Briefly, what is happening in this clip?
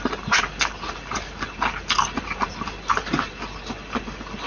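Close-up eating sounds of a person eating instant noodles: chewing.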